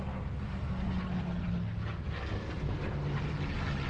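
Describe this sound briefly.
P-51D Mustang's Packard Merlin V12 engine running loud and steady as the fighter flies past.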